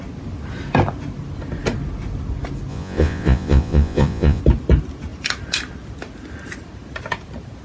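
A small ink pad dabbed repeatedly against a rubber stamp mounted on a clear acrylic block: a quick run of about eight soft taps lasting under two seconds, with a few sharper plastic clicks of the block before and after.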